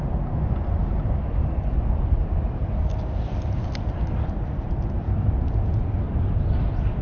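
Steady low rumble of outdoor background noise, with faint light ticks scattered through the second half.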